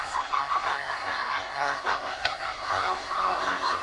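A bolo knife digging into wet mud, with a single sharp chop about two and a half seconds in, over a dense, steady chatter of short high chirps.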